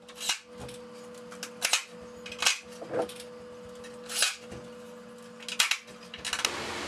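Sharp wooden knocks and tool clicks, about seven of them at uneven intervals, as a plywood sled fence and a cordless drill are handled while the fence is being screwed down, over a steady low hum; a hiss of noise comes in near the end.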